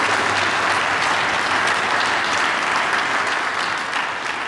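Concert audience applauding, a steady patter of many hands clapping that begins to die away near the end.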